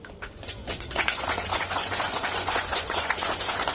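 Crowd applauding, swelling about a second in and carrying on steadily.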